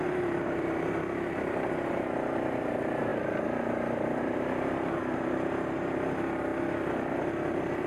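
ATV engine running steadily at a low, even speed while riding, its pitch holding nearly constant.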